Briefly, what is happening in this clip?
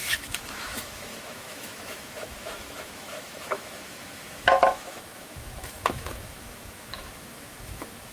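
Handling noises from a petrol grass trimmer being worked on by hand: scattered knocks, scrapes and rustles.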